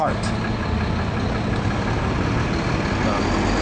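Steady low rumble of city street traffic with an engine idling, after one spoken word at the start.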